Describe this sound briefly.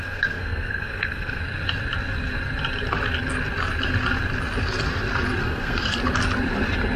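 Bicycle riding noise picked up by the rider's camera: a steady tyre-and-drivetrain hum with wind buffeting the microphone, small rattles and occasional low thumps.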